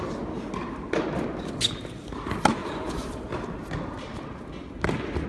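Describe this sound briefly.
Tennis rally.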